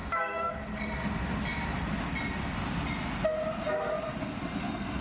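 Norfolk Southern diesel locomotives passing close by with a steady heavy rumble. Two short horn blasts sound, one near the start and one about three seconds in. The sound cuts off abruptly at the end.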